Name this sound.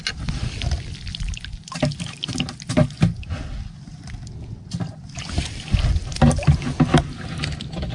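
water splashing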